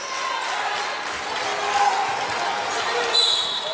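Game sound from a college basketball arena: a steady crowd murmur with the ball being dribbled on the hardwood court. Near the end comes a short high whistle blast, a referee's whistle calling a foul on a drive to the basket.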